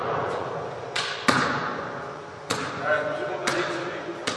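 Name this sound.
basketball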